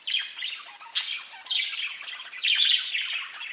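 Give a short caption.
Pet budgerigars (budgies) chattering: a dense, continuous stream of chirps and warbles.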